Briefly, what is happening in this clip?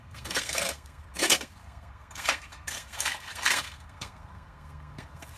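A hand shovel scraping the ground and tossing dirt and gravel into the bed of a radio-controlled Western Star dump truck model: repeated sharp scrapes, clinks and rattles of stones landing, in irregular bunches. A low steady hum runs underneath.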